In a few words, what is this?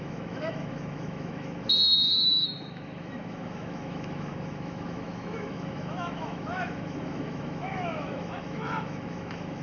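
whistle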